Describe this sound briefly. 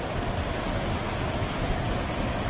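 Waterfall cascading down a wide, tiered rock face: a steady rush of falling water.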